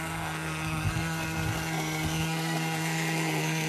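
Small two-stroke glow engine of a nitro RC buggy idling steadily at an even pitch.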